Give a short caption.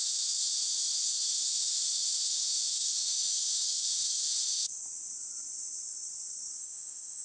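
Dense, steady high-pitched insect chorus, loud throughout.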